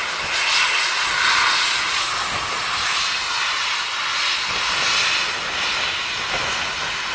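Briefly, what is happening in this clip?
Jet airliners' turbofan engines running at taxi power.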